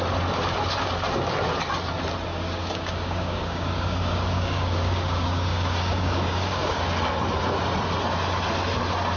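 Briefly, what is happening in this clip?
Large Caterpillar hydraulic excavator's diesel engine running under load with a steady low drone, while its bucket digs and scrapes through blasted rock.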